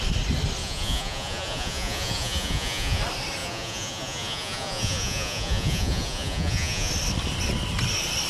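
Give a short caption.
Electric radio-controlled M-chassis cars racing around the track, their motors whining high and rising and falling in pitch as they pass.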